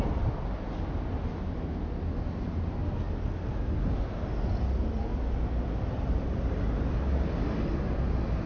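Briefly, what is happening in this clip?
City street ambience: a steady low rumble of vehicle traffic.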